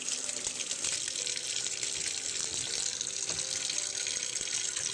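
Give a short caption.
Kitchen tap running a thin, low-pressure stream into a stainless steel sink, splashing steadily onto soapy water as foam builds up in the basin.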